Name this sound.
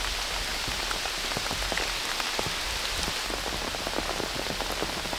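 rain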